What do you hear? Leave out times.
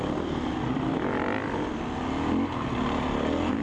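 Enduro dirt bike's engine running under way on a muddy trail, its pitch repeatedly rising and falling as the rider opens and closes the throttle.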